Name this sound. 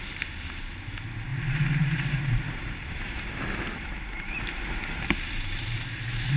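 skis on snow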